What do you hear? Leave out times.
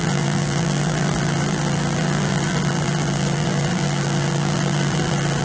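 Engine of a portable band sawmill running steadily while the band blade cuts horizontally through an upright log to slice off a cookie.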